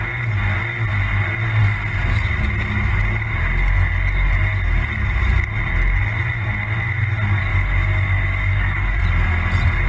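Polaris RZR Turbo side-by-side's turbocharged twin-cylinder engine running steadily under load at speed, a loud low rumble with a constant drive noise over it.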